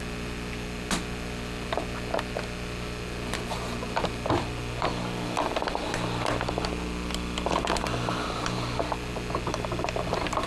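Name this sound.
clicks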